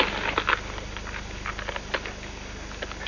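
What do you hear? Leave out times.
Gorillas feeding on a banana tree: banana leaves tearing and rustling.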